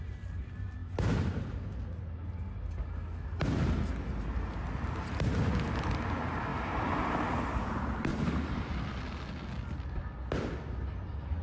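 Aerial fireworks going off: five sharp bangs spaced two to three seconds apart, the first the loudest, with a hiss through the middle stretch.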